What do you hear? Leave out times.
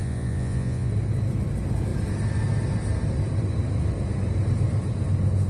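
GE and EMD diesel-electric freight locomotives working under throttle as they pass: a loud, steady low diesel rumble with a pulsing beat, with rail noise over the top.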